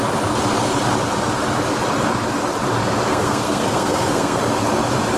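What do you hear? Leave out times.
Steady rushing of fast-flowing water in a small concrete-edged ditch, churning close to the microphone.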